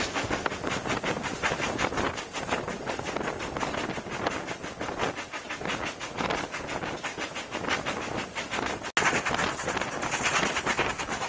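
Narrow-gauge steam train running at speed, heard from an open carriage window: a fast, even beat of wheels and exhaust with rushing wind noise. The sound breaks off for an instant about eight and a half seconds in, then carries on.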